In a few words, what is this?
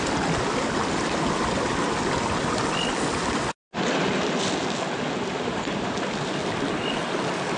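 river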